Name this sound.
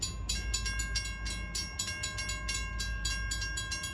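train horn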